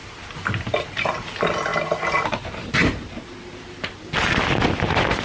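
Fabric rustling with small clicks and knocks as gear is handled and packed into a backpack on a bed, busier and louder for the last couple of seconds, with one sharp click among it.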